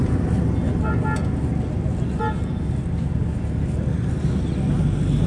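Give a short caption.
Road traffic running steadily.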